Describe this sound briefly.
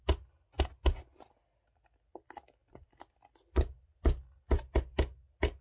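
Homemade slime squeezed and kneaded by hand.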